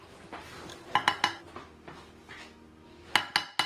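Hammer blows on a punch driven against the heat riser valve of a 1960 Chrysler cast-iron exhaust manifold held in a vise, each blow a sharp metallic clang. There are three quick blows about a second in, then a faster run of four near the end.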